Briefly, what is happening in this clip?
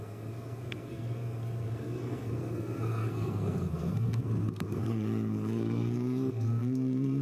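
Mitsubishi Galant VR4 rally car's turbocharged 2.0-litre four-cylinder engine. It first drones steadily, growing louder as the car approaches.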